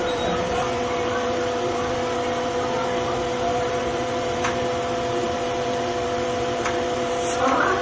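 Steady hum of several even tones over a noisy background, with two faint clicks a couple of seconds apart and a brief voice near the end.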